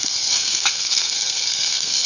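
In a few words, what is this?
food frying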